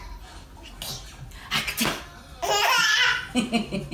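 A baby squealing with laughter in one strong, high burst about three seconds in, with a few short softer sounds after it. A couple of sharp taps come shortly before.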